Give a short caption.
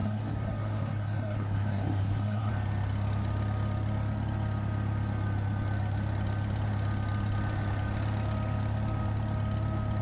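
Oliver farm tractor engine running steadily while the tractor is driven, with a faint whine above the engine note.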